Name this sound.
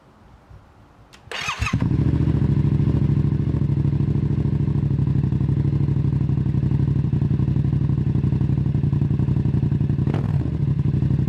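motorcycle engine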